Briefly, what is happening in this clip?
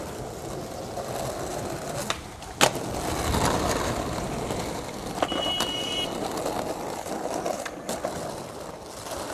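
Skateboard wheels rolling over rough concrete and asphalt, with several sharp clacks of the board hitting the ground.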